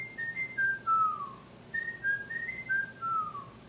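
Whistled tune: clear single notes stepping up and down in two short phrases, each ending in a slow downward slide.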